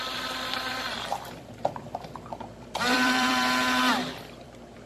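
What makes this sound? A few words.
stick blender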